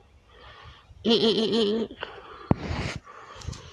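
A goat bleating once, a quavering call a little under a second long, about a second in. A sharp click follows a little later.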